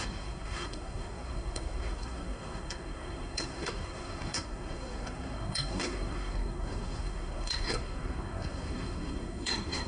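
Cut-out steel door of a homemade gas-bottle stove being swung open and shut on its bolted metal hinges. It gives scattered sharp metallic clinks and clicks, the loudest a little over halfway through.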